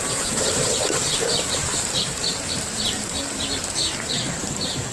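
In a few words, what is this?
frying meat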